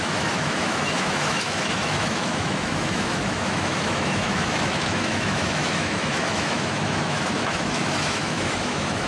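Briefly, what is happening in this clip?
Steady rushing noise of a winter storm squall: strong gusting wind with driving rain.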